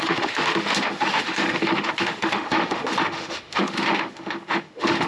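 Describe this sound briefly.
Freshly caught mackerel flapping and drumming against the hard surfaces of a small boat.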